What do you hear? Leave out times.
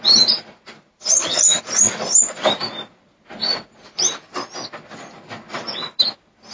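Nestling birds begging while being hand-fed from a syringe.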